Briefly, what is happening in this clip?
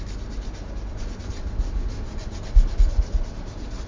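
Hands rubbing over skin during a massage: steady rubbing with irregular low thumps.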